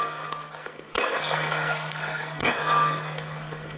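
Three handgun shots about a second and a half apart, each followed by the ringing clang of a steel silhouette target being hit; the last shot comes near the end.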